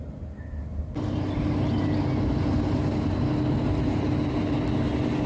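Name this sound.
traffic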